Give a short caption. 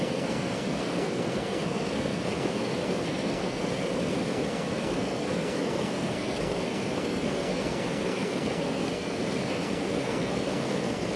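Ice-making machinery running with a loud, steady noise, while ice pours down the machine's chute into a sack.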